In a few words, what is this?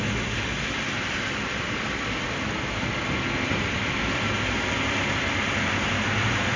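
rain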